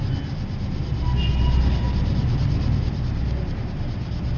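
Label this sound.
pencil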